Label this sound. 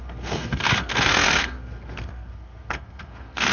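impact wrench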